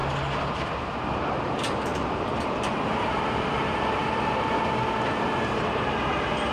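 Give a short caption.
Steady roar of freeway traffic.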